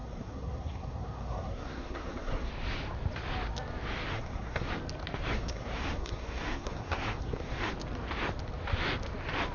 Binga, Zimbabwe - Walking sound through the bush...
… part of my daily walk through the bush, from Binga Centre, passed Binga High, up to Zubo office...
(...still testing the H2N, we got for the women…. Well, for soundscape recordings at least, a handle of sorts will be advisable…)